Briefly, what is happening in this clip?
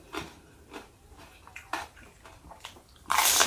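A person biting into and chewing a mouthful of raw vegetables dipped in sambal, close to the microphone: scattered crisp crunches.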